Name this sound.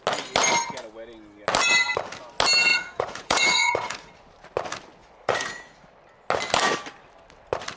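gunshots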